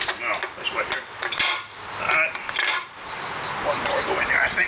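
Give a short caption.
Beer cans clinking and knocking against a metal rack as they are loaded into it by hand: a run of irregular clicks and clanks.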